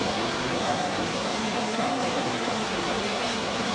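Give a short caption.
Steady cockpit drone of a Lockheed Super Constellation's four Wright R-3350 radial piston engines and propellers in flight, with a steady high tone over it and a slow throb in the low end.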